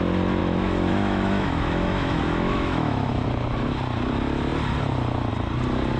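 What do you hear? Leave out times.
Motorcycle engine running under the rider on a dirt trail, its revs rising and falling as the throttle opens and closes.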